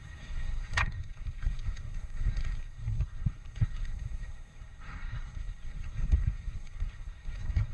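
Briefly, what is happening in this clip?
Cross-country mountain bike riding fast down a dirt singletrack. There is a continuous, uneven low rumble from the tyres and trail vibration, with wind on the camera microphone.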